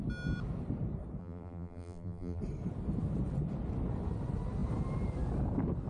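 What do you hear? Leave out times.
Wind buffeting the microphone in flight under a paraglider.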